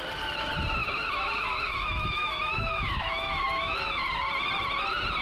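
John Deere battery-powered ride-on toy tractor driving through snow: its electric drive motors and gears give a high whine that wavers up and down with the load, with a few low thumps from the wheels.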